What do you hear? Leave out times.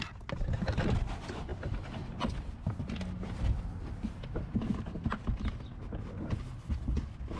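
Hands working a car's plastic interior side trim panel loose and pulling back the footwell carpet: irregular clicks, knocks and rubbing, the plastic clips letting go.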